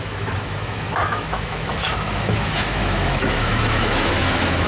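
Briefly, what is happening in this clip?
Workshop noise of a mechanic working on a scooter.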